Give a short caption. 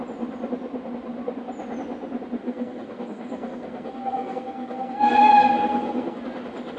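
Double-headed narrow-gauge steam train, the Double Fairlie Merddin Emrys and the Hunslet 2-6-2T Russell, approaching.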